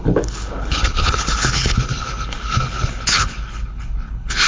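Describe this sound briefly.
Handling noises: scattered clicks, knocks and rustling as the camera is carried about and a cordless drill is picked up.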